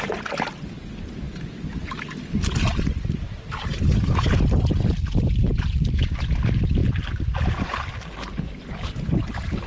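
Muddy water splashing and sloshing as a person wades and gropes by hand through the mud of a shallow drained pond, in irregular bursts. Wind rumbles on the microphone, louder from about two and a half seconds in.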